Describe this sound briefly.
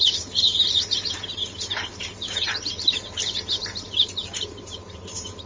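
A brood of young chicks peeping, many short high chirps overlapping at random, over a steady low hum.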